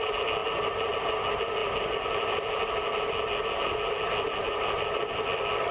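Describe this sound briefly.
Steady rush of wind and tyre noise on a bike-mounted camera riding at speed in a road-cycling group.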